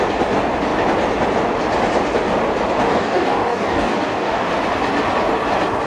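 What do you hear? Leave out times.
Express passenger train behind an electric locomotive running through the station at speed, its coach wheels clattering over the rail joints in a steady clickety-clack.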